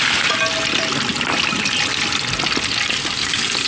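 Hot oil in a propane turkey fryer sizzling as the wire basket of catfish nuggets is lifted out of it. The sizzle drops off about half a second in to lighter crackling, with oil draining from the basket back into the pot.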